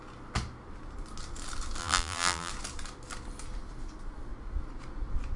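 Trading cards being handled and flipped through by hand: a sharp snap of card stock about half a second in, then a run of sliding and rustling scrapes, and a few light flicks near the end.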